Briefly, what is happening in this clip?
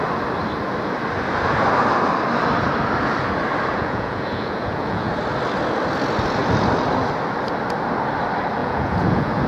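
Southern Class 313 electric multiple unit pulling away along the track, a steady running roar with gentle swells.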